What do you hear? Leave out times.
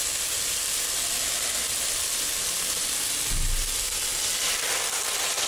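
Rice, shredded red cabbage and sausage sizzling as they brown in a Russell Hobbs multicooker's pot, stirred with a wooden spoon.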